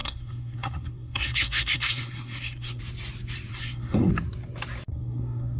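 A trigger spray bottle spritzing onto a palm, then hands rubbing together in a run of short strokes. A single dull thump comes about four seconds in, over a steady low hum.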